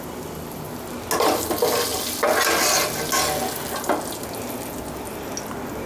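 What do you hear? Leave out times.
Metal spoon scraping and clinking against a glass dish as fried cashews, raisins and melon seeds are spooned onto beetroot halwa.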